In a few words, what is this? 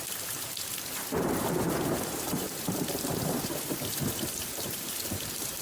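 thunderstorm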